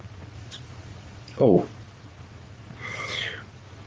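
Mostly quiet room with a faint low hum; a man says a short "Oh" about one and a half seconds in, and near the end comes a faint breathy, whisper-like sound.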